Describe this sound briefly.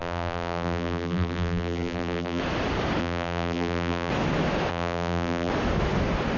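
Sea surf breaking on a beach, mixed with wind buffeting the microphone.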